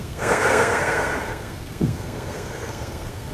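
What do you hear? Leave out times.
A person breathing slowly and audibly while lying prone at rest.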